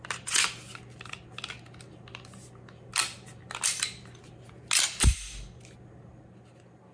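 A Glock 19 Gen 3 slide being fitted onto a PSA Dagger polymer frame and worked by hand: scattered sharp clicks and clacks, with two hard clacks close together about four and a half seconds in, the second the loudest.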